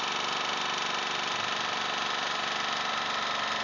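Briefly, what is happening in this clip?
Electric-motor-driven triplex plunger pump running steadily under pressure on a test bed, a constant mechanical whir with a hum of several steady tones.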